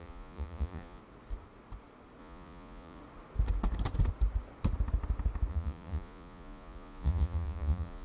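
Typing on a computer keyboard close to the microphone: bursts of rapid key clatter with dull thumps, starting about three and a half seconds in after a few scattered clicks.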